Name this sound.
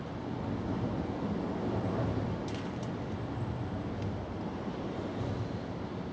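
traffic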